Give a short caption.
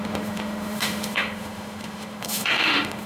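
Tarot cards being shuffled and handled over a glass tabletop: scattered light clicks and taps.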